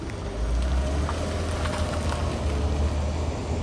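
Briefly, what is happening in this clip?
Jet noise from a McDonnell Douglas MD-11F three-engine freighter flying overhead.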